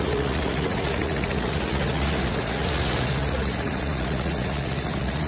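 Engine of a small river boat running steadily under way, with rushing wind and water noise across the microphone.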